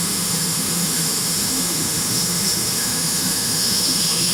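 Dental polishing handpiece running steadily against a cat's teeth during a scale and polish: an even hiss with a low steady hum underneath.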